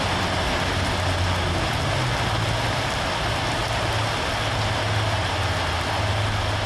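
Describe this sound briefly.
Steady rain falling.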